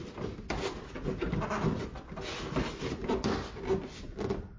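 A carbon fiber fender flare being pressed and worked by hand onto a car's wheel-arch lip and wheel liner: irregular rubbing and scraping with scattered clicks and creaks, and one sharp click about three and a half seconds in.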